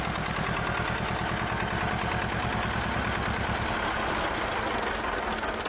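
Tractor engine idling with a fast, even chugging of about seven beats a second.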